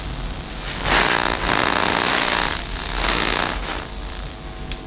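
An iPhone's electromagnetic emissions picked up by an Elektrosluch 3+ induction listener and heard as noise: two swelling hissy rushes, about a second in and two seconds in, then a weaker one, over a faint steady hum.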